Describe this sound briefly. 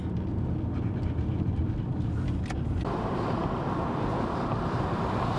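A dog panting inside a moving car.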